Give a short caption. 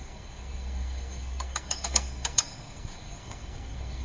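Sharp metallic clicks and clinks of hand work on a Toyota Hilux engine's timing gears.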